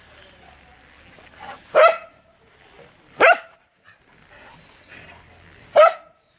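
A dog barking three times, single short barks spaced a second and a half to two and a half seconds apart.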